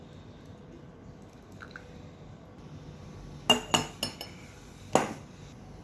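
Hot water pouring from an electric kettle into a stainless-steel drip filter on a mug, then a run of sharp metallic clinks about two-thirds of the way in: four quick ones and a last one a moment later, as the metal filter knocks against the cup.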